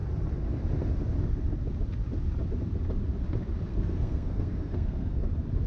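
Steady rush of wind on the microphone mixed with the sea rushing and breaking along the hull of a Hallberg-Rassy 54 sailing yacht beating hard upwind in 22 to 25 knots of wind.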